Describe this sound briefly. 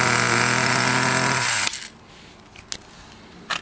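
Traxxas TRX 2.5 two-stroke nitro engine in a T-Maxx starting up and running.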